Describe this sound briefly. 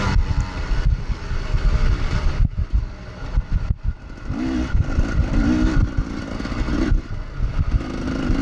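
Husqvarna dirt bike's engine heard from on board, revving up and falling back again and again as it rides the track.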